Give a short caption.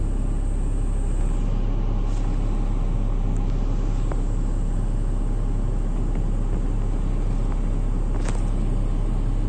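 Steady low rumble.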